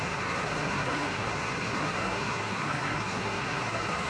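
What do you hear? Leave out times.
Heavy engine running steadily with a low hum.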